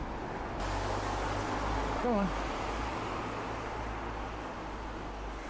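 A vehicle passing on a wet road: tyre hiss swells from about half a second in and slowly fades, over a steady low hum.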